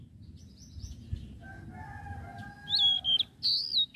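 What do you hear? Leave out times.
Caged tledekan laut singing phrases of short, quick chirps and whistled notes, with pauses between them.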